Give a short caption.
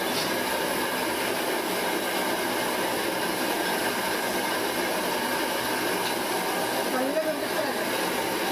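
Upma bajji deep-frying in a wide iron kadai of hot oil: a steady sizzle and bubbling.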